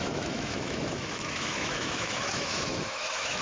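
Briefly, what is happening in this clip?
Radio-controlled catamaran racing boats running at speed on open water, heard under heavy wind buffeting on the microphone.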